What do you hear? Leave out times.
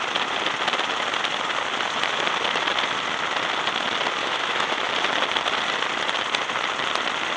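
Racing go-kart engine running hard, heard through the kart's own onboard camera with a rasping, crackly wash of engine and wind noise.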